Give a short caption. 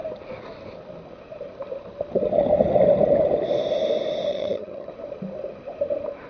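Scuba regulator breathing underwater.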